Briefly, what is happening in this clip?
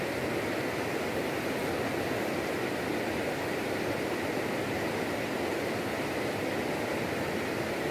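Steady rush of flowing stream water, even and unbroken.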